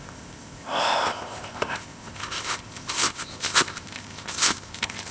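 Close handling noise: a short rustle about a second in, then an irregular run of sharp clicks and rustles as bean leaves are pushed aside and a plastic bucket of soil is moved, with a few footsteps.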